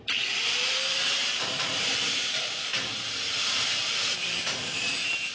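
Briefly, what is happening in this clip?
Stick (arc) welding on steel grill bars.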